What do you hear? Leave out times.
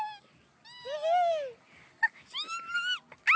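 A child's high-pitched voice making wordless squeals and play noises for toy characters: a string of short calls, about eight, that swoop up and down in pitch.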